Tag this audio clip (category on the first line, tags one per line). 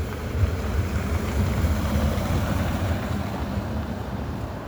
Sound effects > Vehicles
transportation
vehicle